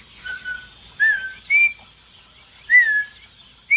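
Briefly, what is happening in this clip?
Ducklings peeping.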